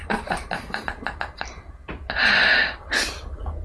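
Breathy laughter: a quick run of about ten short clicking pulses that speed up, then a long breathy exhale about two seconds in.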